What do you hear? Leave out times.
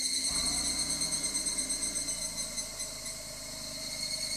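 Insects droning steadily with high-pitched tones in forest.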